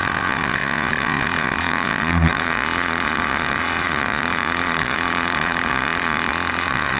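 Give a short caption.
Mechanair spark-ignition model aircraft engine running steadily close to the microphone, propeller turning. One short low thump late on.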